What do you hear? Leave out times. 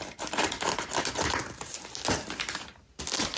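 Cardboard shipping box being opened by hand: tape tearing loose and the cardboard flaps crinkling and scraping as they are pulled back, in irregular crackles and sharp clicks.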